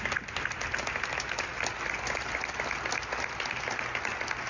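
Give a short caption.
Audience applauding in a large stone church.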